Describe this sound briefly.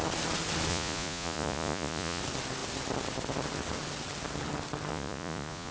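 Aircraft engine drone with wind noise: a steady pitched hum over a hiss.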